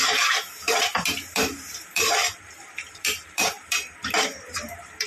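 Metal spatula scraping and clanking against a metal kadhai in about a dozen irregular strokes as onions and green chillies are stirred in a thickening sauce.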